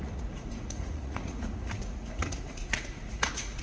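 Footsteps on a concrete floor, a sharp step about every half second, over a low steady hum.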